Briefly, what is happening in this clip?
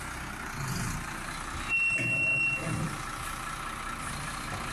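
Front-loading garbage truck's diesel engine running steadily as it works a bin.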